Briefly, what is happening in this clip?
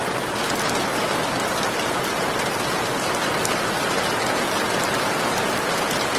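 Steady rain falling.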